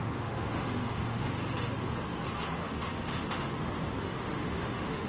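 Low, steady rumble of diesel train engines at a station, with a few faint clicks in the middle.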